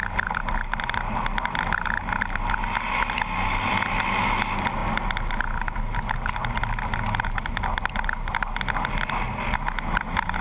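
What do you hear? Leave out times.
Polaris RZR 800 side-by-side's twin-cylinder engine running steadily while driving down a rough track, heard close from the hood, with constant rattling and clatter throughout.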